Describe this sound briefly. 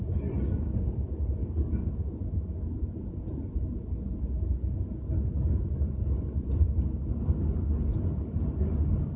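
Mercedes-Benz car driving on an asphalt highway, heard from inside the cabin: a steady low rumble of road and engine noise.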